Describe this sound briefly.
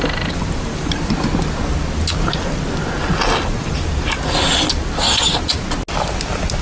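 A person eating.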